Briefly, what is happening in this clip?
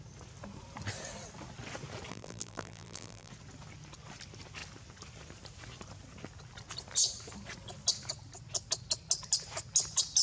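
A newborn macaque screaming in distress in a rapid string of shrill, rising and falling squeals while its mother grips and pulls it about on the ground.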